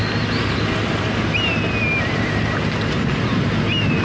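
Low steady rumble of the passing cruise ship Guntû, with several thin whistled bird calls over it, each a quick rise then a held, slightly falling note.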